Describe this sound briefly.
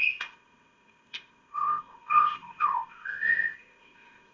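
Budgerigar whistling in short phrases of clear notes and quick upward glides, about six bursts with pauses between them.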